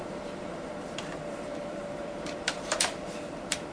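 Steam cleaner extension tubes being pushed together and locked into position, giving a few short sharp clicks, the loudest a quick double about three seconds in, over a steady hum.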